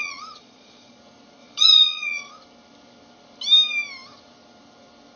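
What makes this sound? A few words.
kitten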